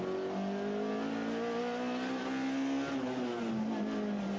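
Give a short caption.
Peugeot 106 rally car's engine heard from inside the cabin, driven hard: the revs climb and drop over and over as it accelerates and slows, with several sharp dips and quick rises.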